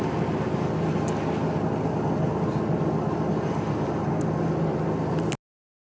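Steady car interior noise while driving on a wet road: a low engine hum under tyre hiss, with a few faint ticks. It cuts off abruptly near the end.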